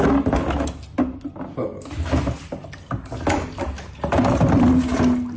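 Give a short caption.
Water pouring and splashing into a plastic bucket from a household tap, in uneven surges, with a hand sloshing in the water.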